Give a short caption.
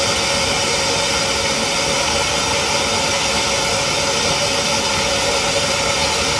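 Rothenberger gas blowtorch burning steadily, a constant rushing flame with a steady tone in it, as it heats a rusted subframe bolt to free its seized captive nut.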